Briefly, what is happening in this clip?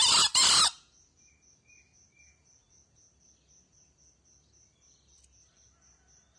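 Green junglefowl rooster crowing.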